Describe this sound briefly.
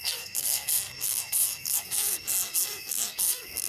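Longhorn beetle stridulating.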